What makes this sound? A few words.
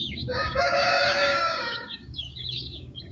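rooster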